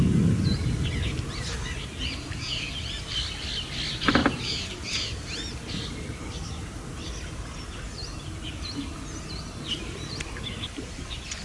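Small birds chirping and calling in a busy chorus of short notes and quick trills, with one louder brief call about four seconds in. A low rumble underneath, strongest at the start.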